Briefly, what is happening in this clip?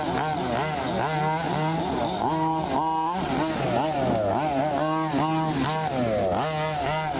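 Two-stroke petrol engines of 1/5th-scale RC cars running hard on a dirt track, repeatedly revving up and dropping back as the cars accelerate and slow, with more than one engine heard at once.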